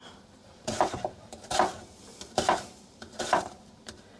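Knife slicing a peeled onion on a wooden cutting board: four even cuts a little under a second apart, each ending with the blade knocking on the board.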